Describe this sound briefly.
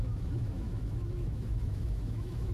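Loud, steady low rumble of a car driving on a rain-soaked expressway, heard from inside the cabin: engine and wet-road tyre noise as the car pulls away from a toll booth.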